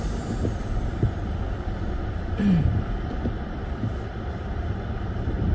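Inside a car driving slowly on a snow-covered road: a steady low rumble of engine and tyres, with a brief falling tone about two and a half seconds in.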